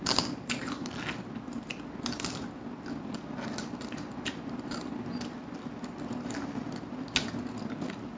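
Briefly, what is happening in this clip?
Close-up biting and chewing of a crisp hard corn taco shell: scattered sharp crackles.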